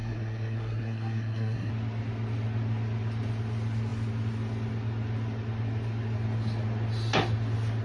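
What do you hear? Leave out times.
Steady low electrical hum, like a small motor or fan running.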